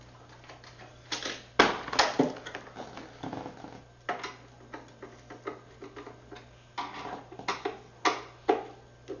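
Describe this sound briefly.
Irregular clicks, knocks and light clattering in clusters: a screwdriver working the screws of an Xserve's front shipping guard, and the guard being handled and lifted off the server.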